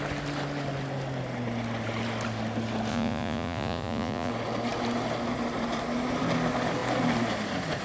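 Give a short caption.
Jet boat powered by a Sea-Doo 215 jet ski engine running at speed, a steady engine drone over the rush and spray of water.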